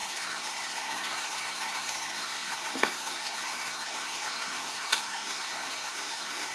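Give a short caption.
Bandsaw running steadily without cutting, with a few light knocks as the cut wooden strips are handled on the plywood sled on the saw table.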